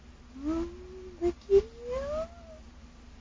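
A woman's soft, high-pitched cooing, sliding up in pitch twice, with a couple of light clicks in between.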